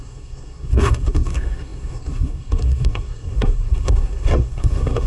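Small metal parts of a Jeep door lock cylinder being handled and fitted by hand: light clicks and rubbing, with a sharper click about half a second in and another near the end.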